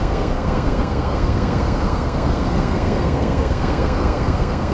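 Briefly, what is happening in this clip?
BMW R1250 GS Adventure's boxer twin running steadily in fifth gear at highway speed under a steady rush of wind, the bike gently gaining speed from about 96 to 111 km/h.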